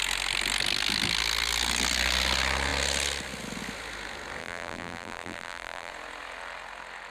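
Light ski plane's engine and propeller running at high power close by as it moves across the snow. The sound drops sharply about three seconds in, then fades away.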